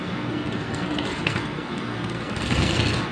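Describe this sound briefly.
Sewing machine running steadily as fabric is stitched through it, with a steady motor hum.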